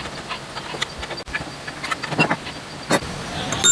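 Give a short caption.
Hammer tapping on small metal diesel-engine parts.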